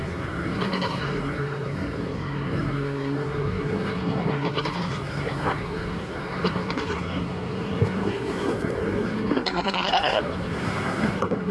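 Goat bleating in short calls, the loudest near the end, over a steady low hum.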